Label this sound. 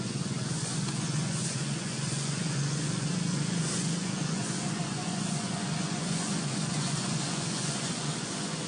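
ambient noise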